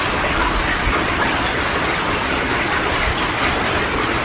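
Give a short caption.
Steady outdoor ambient hiss, an even noise with no distinct events.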